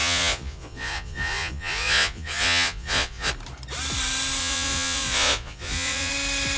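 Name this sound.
cordless drill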